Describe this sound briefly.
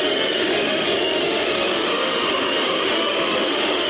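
A loud, steady hissing roar with a high, constant tone running through it.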